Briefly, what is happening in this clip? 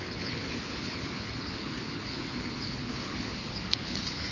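Wind buffeting the microphone over a steady hiss of open air.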